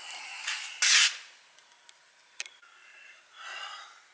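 A man's short, sharp breath out, followed by a faint click and a softer breath a couple of seconds later.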